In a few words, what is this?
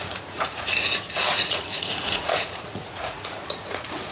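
chewing crunch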